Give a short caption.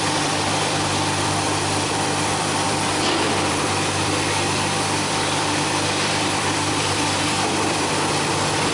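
Steady machine hum and whine from a powered CNC router.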